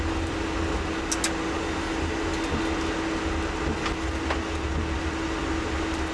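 Airbus A330 flight deck noise on the takeoff run: a steady low rumble with a constant hum, and a few faint ticks.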